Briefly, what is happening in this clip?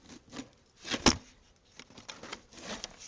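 Irregular knocks, taps and rustling as a wooden beehive box is handled and poked, with old comb debris and dry leaves scraping and crackling.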